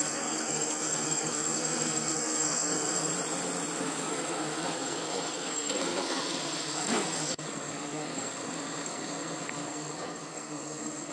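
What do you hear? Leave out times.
Home-built quadcopter's four electric motors and propellers buzzing steadily as it takes off and hovers, with a steady high whine above the buzz.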